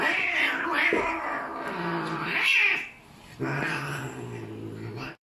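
House cats fighting, a grown cat against a kitten: low drawn-out growls alternate with louder hissy yowling cries, the loudest a little past halfway. The sound cuts off abruptly shortly before the end.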